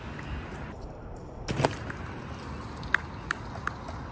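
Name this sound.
BMX bike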